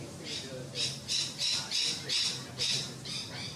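A bird squawking: a run of about eight short, harsh calls, roughly three a second, loudest in the middle and fading near the end.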